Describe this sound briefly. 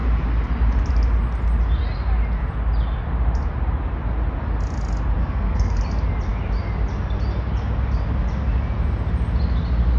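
Steady outdoor background noise with a low rumble, and a few faint, short high chirps now and then.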